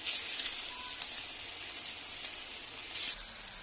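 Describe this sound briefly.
Batter-coated chicken pieces just dropped into hot oil, deep-frying: a steady crackling sizzle with a few louder pops.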